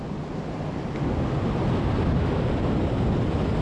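Ocean surf breaking and washing against the rocks of a jetty, with wind buffeting the microphone; the rush of water swells about a second in and stays loud.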